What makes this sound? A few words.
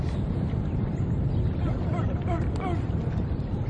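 wind noise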